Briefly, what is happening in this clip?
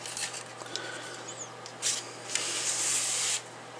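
Plastic model kit parts handled and clicked together as a shield's tab is pressed into its slot: a scatter of small clicks and taps.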